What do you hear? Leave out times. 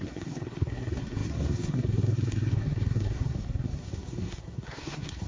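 Feet wading and sloshing through shallow muddy water among rustling brush.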